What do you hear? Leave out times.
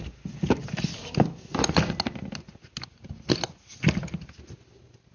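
Handling noise from a Louis Vuitton Monogram handbag being touched and moved: irregular rustling and scraping with many small clicks from its brass zipper and hardware.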